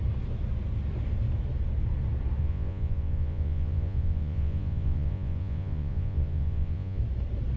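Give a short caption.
Car cabin noise while driving on a rain-wet road: a steady low rumble of engine and road with a hiss of tyres on the wet pavement.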